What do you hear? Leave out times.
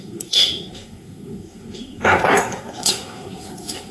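Flour and ghee being rubbed together by hand in a small stainless steel bowl: runs of quick scraping and rattling strokes against the bowl.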